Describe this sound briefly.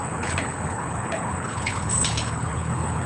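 A few faint clicks and knocks as a folding bicycle pedal on a Cyclamatic CX2 is pushed in and folded down, over a low steady rumble.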